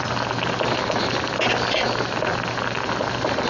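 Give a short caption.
Kitchen knife slicing Korean blood sausage on a wooden cutting board: irregular small taps and clicks.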